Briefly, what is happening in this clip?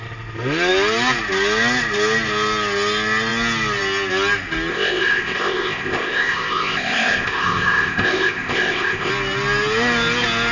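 Arctic Cat M7 snowmobile's two-stroke twin engine running under throttle.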